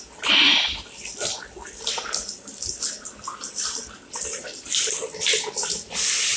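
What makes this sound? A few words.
tap water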